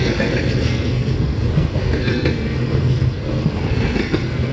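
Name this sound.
freight train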